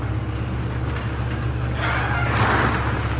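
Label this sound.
machine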